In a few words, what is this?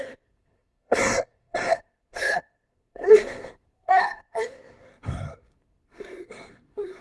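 girl crying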